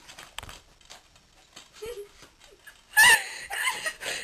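Light clicks of plastic DVD cases being handled, then loud laughter starting about two and a half seconds in.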